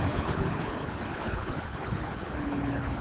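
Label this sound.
dump truck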